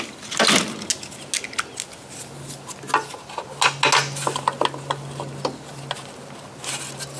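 Scattered small clicks and taps of plastic and metal as a gas tank is seated on a walk-behind mower engine and its mounting bolts are threaded in by hand. The louder clicks come about a second in and again around three to four seconds in, over a faint low hum.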